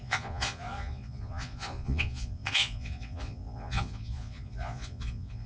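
Plastic clicks and snaps from a fingertip pulse oximeter's casing being handled and pressed together during reassembly: about half a dozen sharp clicks, the loudest about two and a half seconds in, over a low steady hum.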